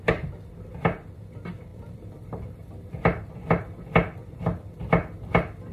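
Kitchen knife chopping vegetables on a cutting board: about eleven sharp knocks at an uneven pace, closer together in the second half.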